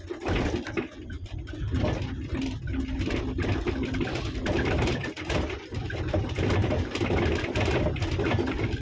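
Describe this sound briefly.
Car driving slowly on a bumpy gravel dirt track, heard from inside the cabin: the engine runs steadily under a rumble of tyres on the gravel, with frequent small knocks and rattles from the rough surface.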